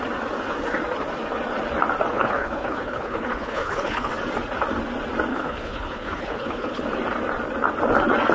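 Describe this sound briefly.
Bicycle rolling over a rough gravel trail.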